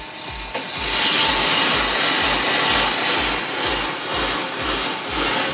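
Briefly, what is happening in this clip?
BL505 brake lathe cutting a brake rotor: the bits scrape steadily across the spinning disc face, with the silencing band clamped on the rotor.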